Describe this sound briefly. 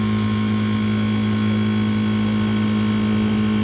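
HURST R 521 battery-powered hydraulic rescue ram running.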